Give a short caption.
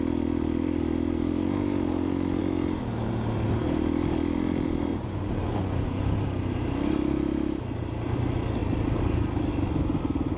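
Honda XLR250 enduro motorcycle's single-cylinder four-stroke engine running under way at a steady pace, its note dipping and picking up again several times as the throttle is eased and reopened.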